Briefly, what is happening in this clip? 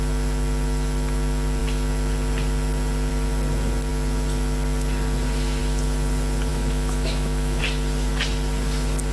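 Steady electrical mains hum with a stack of buzzing overtones, loud and unbroken, with a few faint ticks over it.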